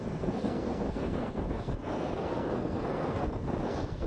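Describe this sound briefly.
Go-kart running at racing speed with wind on the microphone, its engine and tyre noise steady, and a higher squeal coming and going several times as it corners.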